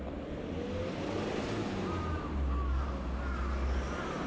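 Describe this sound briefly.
City street traffic with a vehicle passing close.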